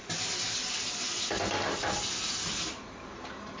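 Kitchen tap running water into a frying pan of chopped onions, shut off about three seconds in.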